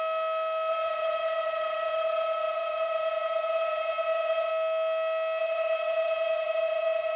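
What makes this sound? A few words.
siren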